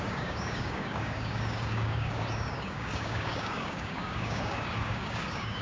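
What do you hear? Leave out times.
Steady outdoor wind and water noise.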